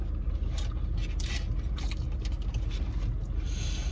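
Steady low hum of a car idling, heard from inside the cabin, with a few soft clicks and a brief scraping rustle about three and a half seconds in.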